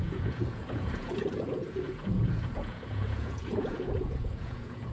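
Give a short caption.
Water lapping and trickling against the hull of a small boat on open sea.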